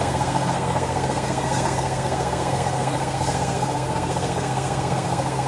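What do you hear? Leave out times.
Hydraulic power unit of a vertical clothing baler: a steady hum.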